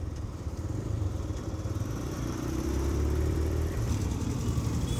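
TVS Raider 125's single-cylinder engine running as the motorcycle rides at low speed, with wind rumble on the helmet microphone. The engine note rises for a couple of seconds midway.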